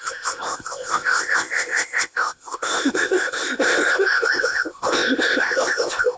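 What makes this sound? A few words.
laughter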